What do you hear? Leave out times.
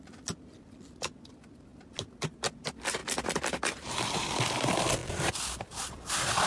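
Slime worked by hand: scattered sharp pops and clicks as a soft white slime is stretched and squeezed.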